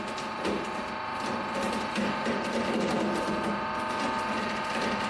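Hydraulic press running with a steady whine while its ram crushes a lightweight composite lattice truss, which crackles with many small snaps as its rods break. The cracking is louder and denser about two to three seconds in.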